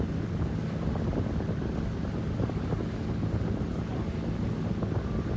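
Boat engine running steadily with a low hum, under wind buffeting the microphone and the rush of water.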